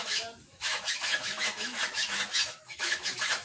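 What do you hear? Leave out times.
Rapid, repeated rasping strokes made by hand, broken by a few brief pauses.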